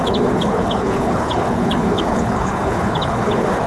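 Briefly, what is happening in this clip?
Distant Boeing Chinook tandem-rotor helicopter in display flight, heard as a steady low rumble of rotor and engine noise. Small birds close by give many short, high chirps over it.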